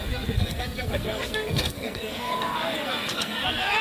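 Indistinct voices of players and spectators calling and shouting at an outdoor football match, with a louder rising shout near the end, over a steady low rumble.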